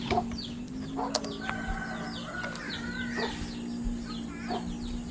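Chickens clucking and peeping: many short, high, falling chirps, a few each second, with a few light knocks in between.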